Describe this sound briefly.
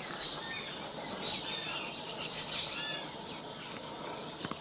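Outdoor nature ambience: a steady high-pitched insect drone with scattered bird chirps and a few soft clicks.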